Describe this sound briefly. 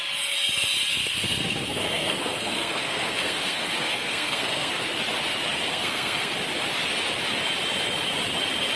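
A steady, loud machine noise with no rhythm or pitch changes.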